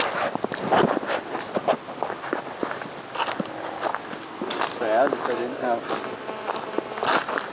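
Footsteps on bare dirt and dry fallen leaves, an irregular series of short scuffs and crackles as someone walks slowly across the ground.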